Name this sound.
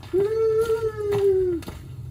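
vocal call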